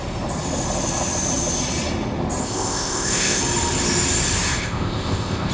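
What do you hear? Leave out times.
Locomotive-hauled Chiltern Railways Mk3 coaches running past along the platform, a steady rumble of wheels on rail.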